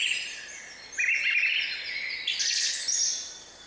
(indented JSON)
{
  "title": "Lithuania, at Alausas lake",
  "date": "2011-05-29 18:10:00",
  "description": "last days of spring...summer is here",
  "latitude": "55.60",
  "longitude": "25.71",
  "altitude": "145",
  "timezone": "Europe/Vilnius"
}